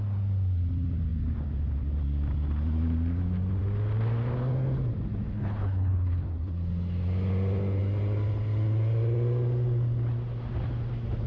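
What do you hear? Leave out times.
Motorcycle engine on the throttle up a steep, winding climb, its pitch rising under acceleration and dropping back again and again as the rider works through a series of tight curves.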